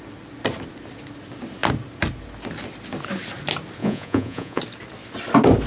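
Trading cards in plastic toploaders and sleeves being handled and gathered into a stack: scattered light clicks and rustles, with a louder bout of handling near the end.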